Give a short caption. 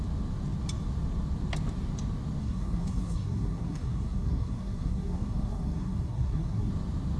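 Steady low background rumble with a faint steady hum, overlaid by a few light clicks and knocks of plastic interior trim and clips being handled.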